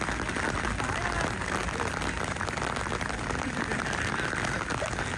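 Steady, noisy outdoor ambience full of small irregular ticks, with faint distant voices calling now and then.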